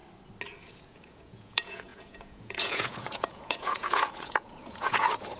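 Mutton bone pieces knocking and clinking against a metal vessel as they are mixed with turmeric and salt. A few scattered knocks at first, then a dense, continuous clatter from about halfway through.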